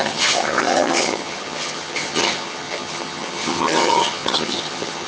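Scattered clinks and knocks of household objects being handled, a few separate clatters spread over several seconds.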